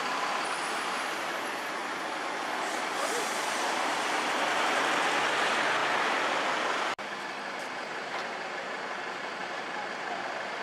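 City street traffic noise as an ADL electric hybrid double-decker bus drives off right past the microphone. About two-thirds of the way through it cuts off abruptly, and slightly quieter traffic noise follows.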